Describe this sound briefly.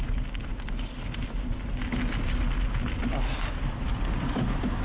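Mountain bike on the move: steady wind and rolling noise on the bike's camera microphone.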